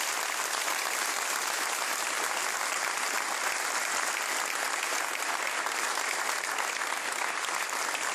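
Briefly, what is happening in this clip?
Crowd applauding.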